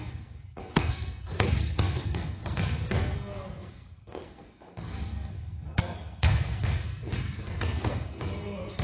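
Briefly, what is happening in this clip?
Basketballs dribbled repeatedly on a hard gym floor, the bounces echoing in a large hall.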